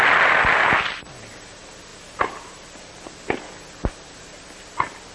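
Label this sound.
applause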